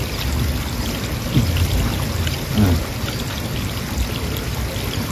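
Steady running water from the flooded rice paddies, with a faint voice twice.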